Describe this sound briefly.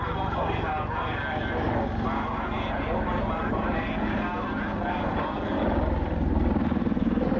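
AH-64D Apache attack helicopter flying a display, the steady sound of its rotor and twin turboshaft engines, whose pitch sways as it banks and turns.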